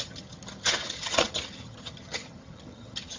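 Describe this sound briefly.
Trading-card pack wrappers crinkling and tearing as hands open packs of football cards.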